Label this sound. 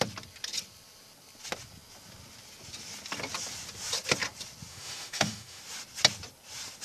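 tool knocks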